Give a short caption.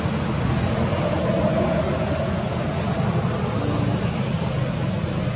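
Steady motor-vehicle noise: a low, even engine hum under a constant hiss.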